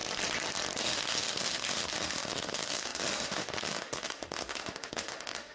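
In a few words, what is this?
firecrackers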